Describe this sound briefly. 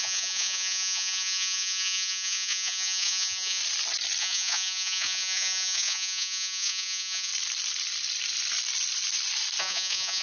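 Corn-on-the-cob wedges frying in oil in a nonstick pan: a steady sizzle with scattered sharp pops as the kernels burst in the heat.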